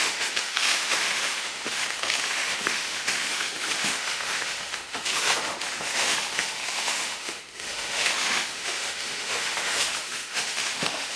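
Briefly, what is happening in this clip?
Plastic mailer bag and bubble-wrap pouch crinkling and rustling as they are cut open with scissors and handled, in a steady stream of uneven crackles.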